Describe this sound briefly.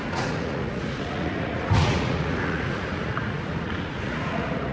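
Ice hockey play in an echoing rink.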